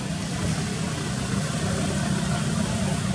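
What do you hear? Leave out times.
Steady low background rumble, with faint voices.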